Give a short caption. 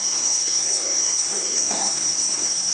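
Rainforest insect chorus: a steady, unbroken high-pitched drone of crickets or cicadas, with faint short calls underneath.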